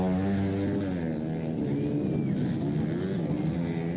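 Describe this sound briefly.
Motocross dirt-bike engines revving hard, their pitch climbing and falling as the riders open and close the throttle.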